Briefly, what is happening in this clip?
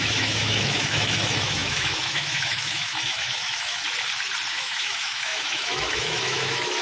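Marinated chicken pieces deep-frying in hot oil in an iron kadai.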